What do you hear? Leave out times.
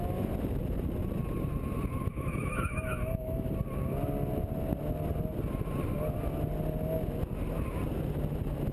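Turbocharged Honda D16 four-cylinder engine in a Civic revving hard under acceleration.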